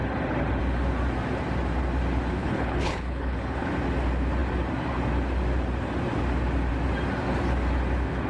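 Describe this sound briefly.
Inside a KiHa 40 diesel railcar, the diesel engine drones steadily along with running noise from the car.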